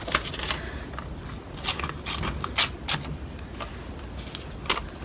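Magazine paper cutouts rustling as they are handled and laid onto a page: several short, crisp rustles spaced through a quiet stretch.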